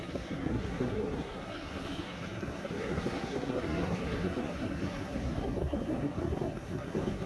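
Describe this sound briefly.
Kubota tractor's diesel engine running steadily while plowing.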